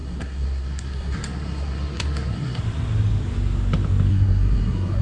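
A low rumble that grows steadily louder, with a few light plastic clicks and knocks as a laser level is pressed and fitted onto a tripod mount.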